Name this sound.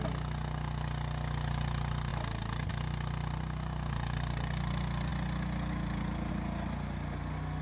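skid steer engine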